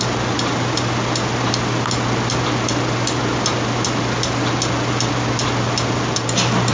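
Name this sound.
ticking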